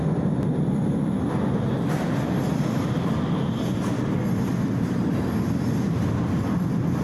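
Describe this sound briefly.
Vienna U-Bahn U6 train running into an underground station.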